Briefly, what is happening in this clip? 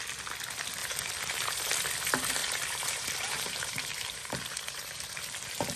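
Chicken pieces and onions sizzling as they fry in oil in a wok, stirred and scraped with a wooden spoon, with scattered knocks of the spoon against the pan.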